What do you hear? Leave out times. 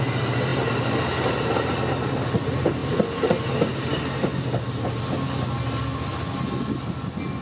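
Bilevel passenger train cars rolling past.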